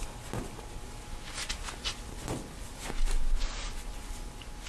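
Two short sharp clicks about two seconds apart, from the elbow joint cracking as it is manipulated. Around three seconds in comes the loudest sound: a dull thump with a rustle.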